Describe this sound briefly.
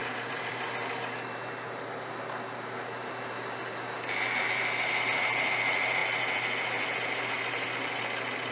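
Craftsman 12-inch band saw-sander running steadily with a motor hum while its blade cuts dovetail kerfs in a small board.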